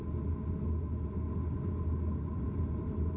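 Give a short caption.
Gas furnace running with a loud, steady rumble as its burners light and burn.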